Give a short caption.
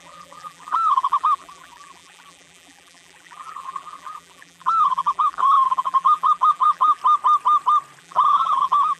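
Zebra dove (perkutut) cooing in repeated phrases of short notes.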